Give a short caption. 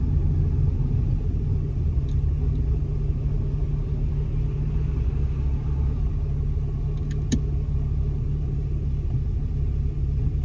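Car driving on city streets.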